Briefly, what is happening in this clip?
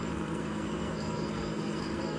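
Aquarium water pump running steadily with a low hum and trickling, splashing water.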